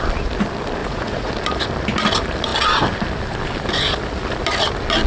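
Fish broth simmering and bubbling in a large metal wok, with a metal ladle scraping and clinking against the pan several times as it is stirred or spooned.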